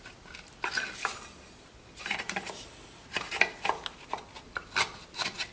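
Irregular plastic clicks, rattles and scrapes of a sealed electrical connector on a glow plug controller being wiggled and pulled by hand. The connector is stuck: squeeze tabs on both sides hold it on.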